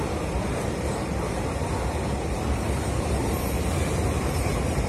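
Container wagons of a freight train rolling past at speed: a steady rumble of steel wheels on the rails.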